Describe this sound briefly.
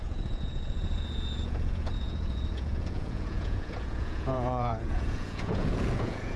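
Argo amphibious ATV's engine running with a steady low drone as the vehicle creeps down a steep sand dune.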